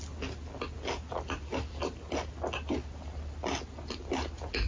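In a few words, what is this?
eating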